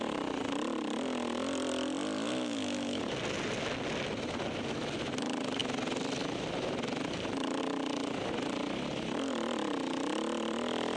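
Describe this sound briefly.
Off-road motorcycle engine heard from on the bike, revving up and falling back over and over as it is ridden hard over dirt and sand.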